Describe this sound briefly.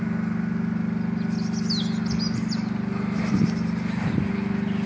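Steady low drone of an idling engine, with small birds chirping now and then.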